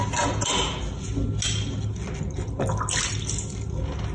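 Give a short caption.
Metal clinks and scrapes of a wrench and the chrome Sloan flush valve body being worked loose from its supply and spud couplings and lifted off. Several sharp clinks.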